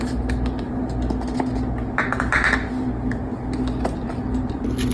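Light plastic clicks and taps of a plastic measuring cup against a cornstarch canister as a quarter cup of cornstarch is scooped out and tipped into a saucepan. A quick run of several clicks a little past two seconds in is the loudest part.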